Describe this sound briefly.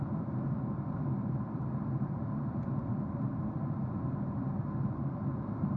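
Steady drone inside a jet airliner's cabin at cruise: engine and airflow noise through the window seat, even and unbroken, with a few faint steady hums in it.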